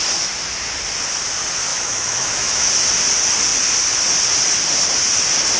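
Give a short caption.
Wind rushing over the microphone of a body-mounted camera in freefall during a wingsuit jump.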